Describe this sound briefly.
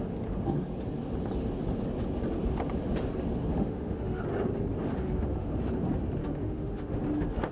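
Lisbon tram heard from on board as it runs over its street rails: a steady rumble of wheels and motor.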